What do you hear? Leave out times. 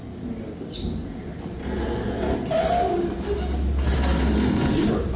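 Elevator's single-speed center-opening hoistway and car doors sliding open.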